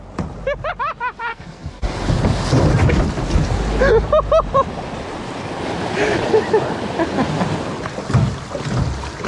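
River rapids rushing and splashing around a metal boat as it runs through whitewater, with wind on the microphone; the rushing gets louder about one and a half seconds in. A few brief voice sounds come through it.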